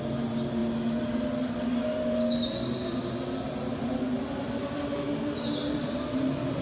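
Several go-karts running past on a concrete indoor track, their motors making a steady, slightly wavering hum, with three short high tyre squeals as karts take the corners.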